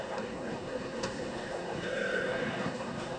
Havremarken, Farum, Denmark - Indoor flea market
Indoor flea market at rush hour. Constant voice background noise. Close tapping sounds from people searching
Brocante en intérieur, très frequentée. Sons de voix continue. Bruit de personnes fouillant à proximité